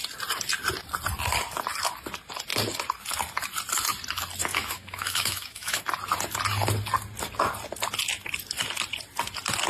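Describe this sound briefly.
Leopard cub chewing and biting raw meat.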